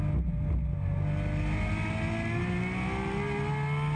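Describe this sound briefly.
Ferrari 599XX Evo's 700-plus-horsepower V12 at racing speed, heard from inside the cabin. Its pitch climbs under full throttle and drops sharply at each quick upshift.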